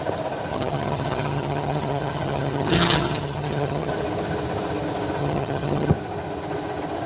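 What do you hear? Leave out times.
Heavy-duty diesel engine of a 1990 Ford L9000 dump truck idling with a steady clatter.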